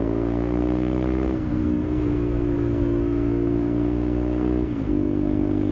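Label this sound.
motorcycle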